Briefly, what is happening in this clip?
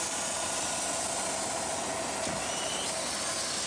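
Scania P340 tipper truck's diesel engine running steadily at idle.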